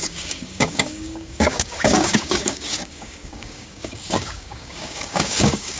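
Irregular knocks, clicks and rustles of hand work on fittings, a few taps at a time.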